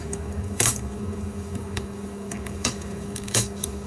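Sharp plastic clicks and taps from fingers working the button overlay and case of an HME COM6000 intercom belt pack as the overlay is peeled up: one loud click just under a second in and two more near the end, with fainter ticks between.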